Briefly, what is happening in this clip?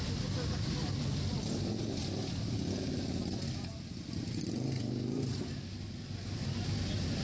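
Many motorcycle engines running as a line of bikes rides slowly past, with people talking in the crowd.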